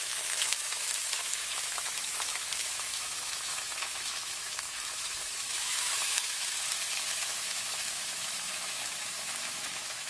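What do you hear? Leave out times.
Washed dried fish sizzling steadily as it fries in hot oil in a metal kadai. A few sharp clicks come in the later part, from a slotted ladle stirring against the pan.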